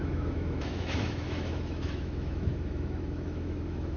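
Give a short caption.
Steady low drone of a running engine, as of a fire engine driving its pump to feed the hoses.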